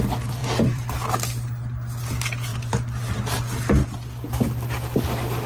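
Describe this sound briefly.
Unboxing handling noise: plastic packaging bags crinkling and rustling, with scattered sharp knocks and clicks as parts are lifted out of a foam-lined box and set down on the desk.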